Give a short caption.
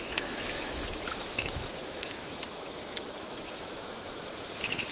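Steady outdoor background noise by a river, with brief bird chirps now and then and a few sharp clicks.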